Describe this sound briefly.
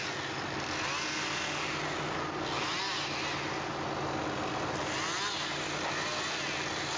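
County 1124 tractor's six-cylinder diesel engine running steadily under load as it drives a hydraulic log-loading crane.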